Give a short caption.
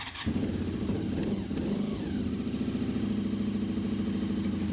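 Honda RC45's 750 cc V4 engine being started from cold with the choke fully out.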